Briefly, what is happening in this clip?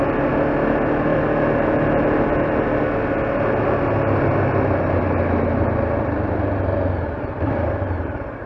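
2013 Honda CBR500R's parallel-twin engine running under way, its pitch wavering.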